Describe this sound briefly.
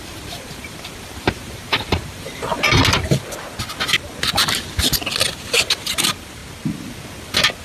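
A small printed circuit board and its wire component leads handled on a work surface: scattered clicks, rubs and light scrapes.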